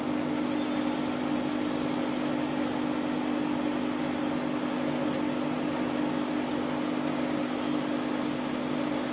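Small electric motor humming steadily: a constant low drone over a faint even hiss.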